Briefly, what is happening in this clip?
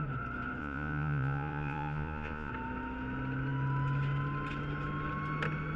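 Mitsubishi Lancer Evolution X rally car's turbocharged four-cylinder engine heard from inside the cabin, driven hard through repeated up- and down-shifts.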